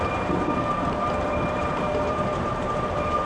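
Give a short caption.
HO scale model passenger train rolling past on the track: a steady running noise of small wheels on rails, with a steady high whine over it.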